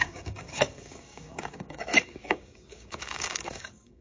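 Cardboard packaging being opened by hand: a string of sharp clicks and snaps, the loudest a little before two seconds in, then a plastic bag crinkling around three seconds in as it is handled.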